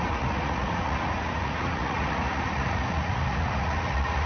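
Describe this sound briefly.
Running noise of an LHB passenger coach at speed, heard from inside: a steady rumble and rush of wheels on rail.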